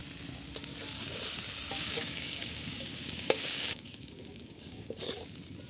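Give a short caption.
Metal spatula scraping and clinking against a karai as freshly fried red amaranth greens with prawns are scooped out onto a plate, over a steady sizzle of the hot food.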